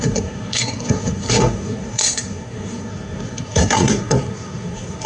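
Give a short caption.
Scattered metallic clanks and knocks as a car's rear brake drum is worked loose and pulled off the hub.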